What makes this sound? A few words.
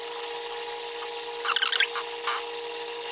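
kitchen handling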